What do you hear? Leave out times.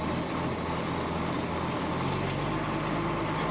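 A John Deere farm tractor's engine running steadily, heard close from the operator's seat, its note shifting a few times.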